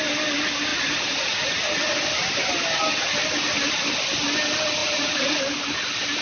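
Pneumatic right-angle die grinder with a surface-conditioning disc running steadily, hissing air as it sands the black coating off the edge of a new steel frame rail section down to bare metal. The sound stops suddenly near the end.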